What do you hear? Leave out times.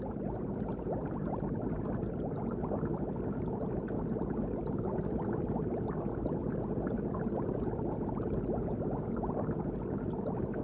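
Aquarium ambience heard from inside the tank: a steady, muffled bubbling hiss of water and air.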